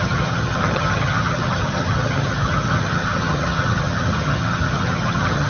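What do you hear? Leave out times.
Steady low hum of running aquarium equipment with a hiss above it, unchanging throughout.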